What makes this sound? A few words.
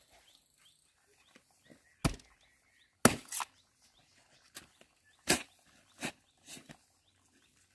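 chopping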